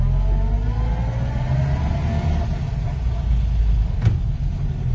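Engine of a 1972 Fiat Premier Padmini heard from inside the cabin, accelerating in a low gear with a deep rumble and a rising whine over the first few seconds. A single sharp knock comes about four seconds in.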